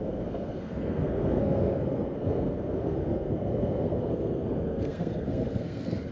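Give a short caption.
Wind buffeting the microphone, a steady low rumble.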